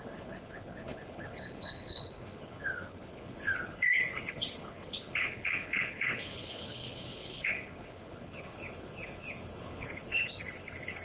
Soundscapes > Nature
Nightingale Luscinia luscinia
Nightingale, Vorsø, Horsens Fjord, Denmark. 2006. Recorder: Marantz PMD 671; Microphone: Sennheiser MKE 44P
birdsong, field-recording, nature